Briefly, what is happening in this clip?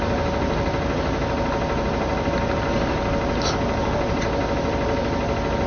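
City bus engine running steadily, heard from inside the passenger cabin.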